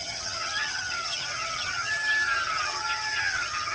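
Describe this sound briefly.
Wildlife ambience: a steady high-pitched drone under scattered bird chirps.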